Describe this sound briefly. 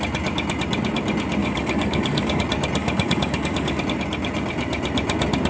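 Fishing boat's engine running steadily, with an even, rapid pulse.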